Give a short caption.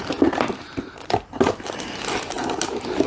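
Clear plastic bag of model-kit parts crinkling as it is handled, with irregular crackles and a few sharper snaps.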